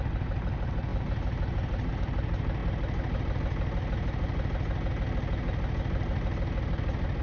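An engine idling steadily close by: a loud, even low rumble.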